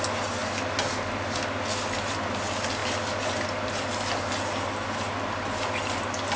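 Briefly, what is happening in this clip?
Ground pork simmering in a seasoned liquid in a frying pan, bubbling and crackling steadily.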